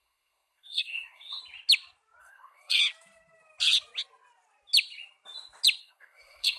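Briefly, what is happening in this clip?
Black-headed bulbul calling: scattered short chirps.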